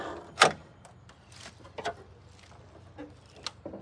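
Hood of a Jeep Cherokee XJ being unlatched and lifted open: a sharp clack about half a second in as the latch releases, then a few lighter clicks and knocks as the hood is raised.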